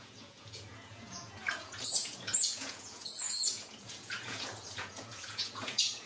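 Water splashing as a hand scoops it from a plastic basin over a baby monkey being bathed, with water running and dripping back into the tub. There are a few splashes, the loudest between about one and a half and three and a half seconds in.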